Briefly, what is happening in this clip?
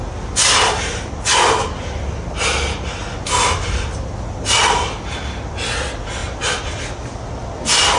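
A man breathing hard with exertion.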